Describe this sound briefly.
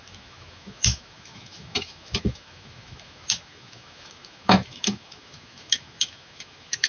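Plastic LEGO bricks clicking and tapping as they are handled, pressed together and set down on the board: scattered sharp clicks.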